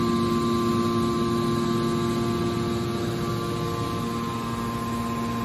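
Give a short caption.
Hydraulic power pack of a steel scrap press running steadily, a hum made of several steady tones.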